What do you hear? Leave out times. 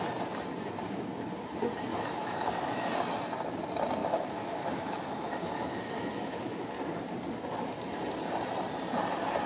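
Plastic wheels of a toy ladder fire truck rolling across a hard floor as it is pushed by hand, a steady rolling noise.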